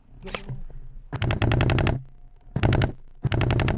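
Airsoft rifle firing on full auto in four bursts of rapid clicking shots at about a dozen a second: a longer burst about a second in, then three short ones.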